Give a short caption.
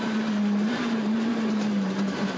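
Car engine running hard, heard from inside the cabin.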